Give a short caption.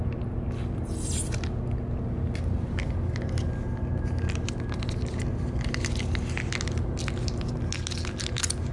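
Cat eating wet food from a stainless steel dish, with scattered small clicks of chewing, lapping and bowl contact over a steady low background hum.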